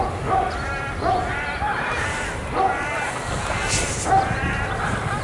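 A string of short pitched animal calls, one or two a second, over outdoor background noise.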